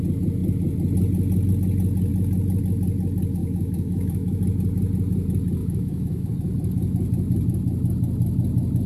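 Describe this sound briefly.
2007 Chevy Avalanche 1500's Vortec V8 engine idling steadily.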